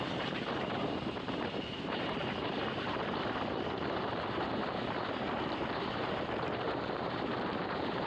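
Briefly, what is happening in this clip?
Wind rushing over the microphone of a motorcycle riding at highway speed, about 84 on the speedometer, mixed with engine and road noise.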